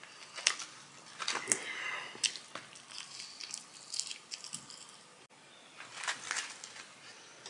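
Close-up chewing and crunching of crispy fried chicken sandwich and crinkle-cut fries, in irregular clusters of crunches with quieter chewing in between.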